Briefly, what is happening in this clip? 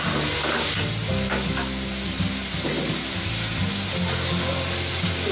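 Chopped onions, green chillies and ginger-garlic sizzling in oil in a frying pan while being stirred with a spatula. Short scrapes and clicks of the spatula against the pan sound now and then over a steady sizzle.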